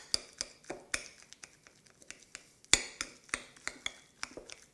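Metal utensil clinking and scraping against a glass mixing bowl in irregular taps, about two or three a second, as hard-boiled egg yolks are broken up and pressed against the bowl's side; one clink about three seconds in is louder than the rest.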